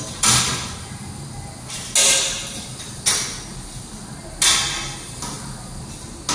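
A metal window grille knocking against the window frame as it is tilted and fitted into place: five sharp clanks at uneven gaps, each ringing briefly.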